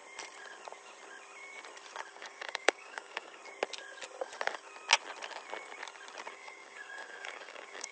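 Plastic opening pick and spudger clicking and scraping in the seam of a Microsoft Surface Book base as the cover is pried open, with scattered small clicks and two sharper ones about two and a half and five seconds in.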